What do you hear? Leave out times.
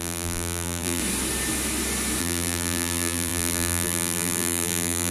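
Narwal T10 robot vacuum running its suction fan.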